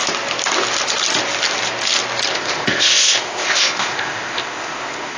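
Hands handling a wax-coated wooden panel on a tabletop: scattered light taps and rustles, with a brief scrape about two and a half seconds in, stopping about three and a half seconds in.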